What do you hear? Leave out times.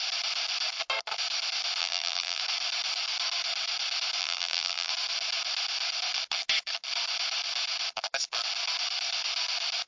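Loud, steady static hiss.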